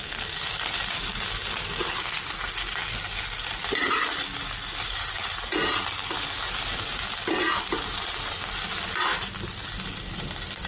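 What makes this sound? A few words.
frying pan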